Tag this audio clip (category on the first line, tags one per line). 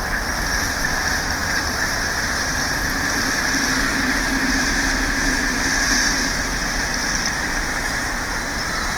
Soundscapes > Nature
alice-holt-forest
data-to-sound
Dendrophone
raspberry-pi